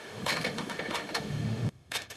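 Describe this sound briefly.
Brass padlock and steel gate latch being handled: repeated metallic clicks, clinks and rattles as the padlock is unlocked, unhooked and hung back on and the latch handle is worked, over a low background rumble.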